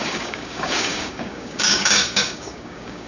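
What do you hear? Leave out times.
Handling noises: rustling.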